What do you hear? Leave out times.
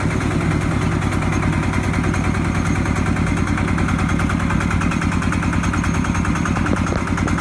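Single-cylinder walking-tractor diesel engine running steadily under load, belt-driving a household rice mill as it hulls paddy.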